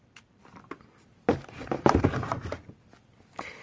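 Cardboard fireworks cakes being handled: a click, then about a second of scraping and rustling as a cake is pulled from a stack, with a few light knocks.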